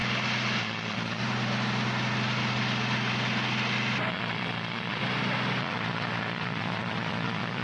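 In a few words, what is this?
fire engine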